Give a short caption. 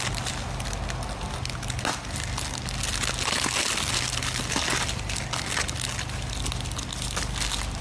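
Plastic snack-cake wrappers crinkling and tearing as macaques grab and handle them, in irregular crackles.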